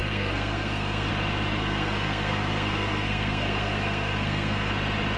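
Bobcat E35 mini excavator's diesel engine running steadily at high revs, driving the Baumalight CXC530 mower head on its auxiliary hydraulics. A short sharp sound, falling in pitch, cuts in right at the start.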